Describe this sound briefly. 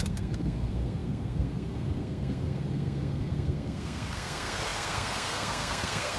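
Low steady hum of a car engine heard from inside the cabin.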